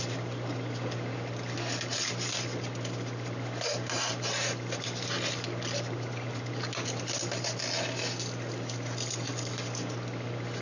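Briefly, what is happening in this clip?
Blue painter's tape being snipped with scissors and pulled and wrapped around a 3D-printed plastic lens adapter.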